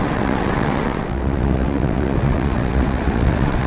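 Ocean surf washing and breaking in the shallows, a steady rush of water, with wind rumbling on the microphone.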